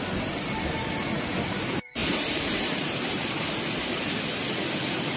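A river rushing over rocks, a steady hiss of running water that breaks off for a moment a little over one and a half seconds in and then goes on.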